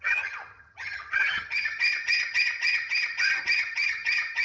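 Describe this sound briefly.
White grey francolin (teetar) calling. A few separate notes come first.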